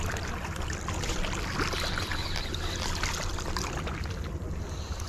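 Harbour water sloshing and trickling against the shoreline rocks under a steady low rumble, with scattered small clicks and taps.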